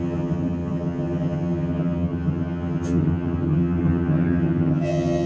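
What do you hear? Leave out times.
PESA ATR 220 diesel railcar running along the line, heard from the driver's cab: a steady engine drone over rail noise.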